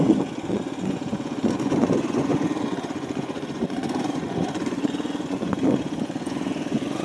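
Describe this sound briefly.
KTM 350 EXC-F single-cylinder four-stroke engine running at low speed, its pitch rising and falling with the throttle. Short sharp knocks are scattered through it.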